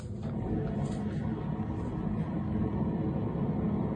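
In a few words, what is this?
rumble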